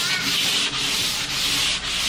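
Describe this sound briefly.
Hand sanding bare timber with 240-grit sandpaper.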